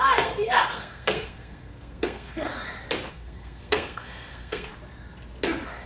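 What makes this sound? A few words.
footsteps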